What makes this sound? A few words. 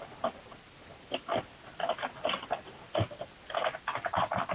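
keyboard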